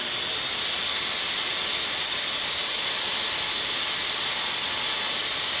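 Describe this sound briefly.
DeWalt compact jobsite table saw switched on, running with a steady high hissing whine while a board is ripped lengthwise against the fence.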